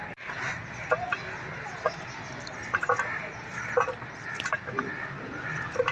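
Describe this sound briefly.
A knife cutting a guava by hand, with chunks dropping onto a steel plate.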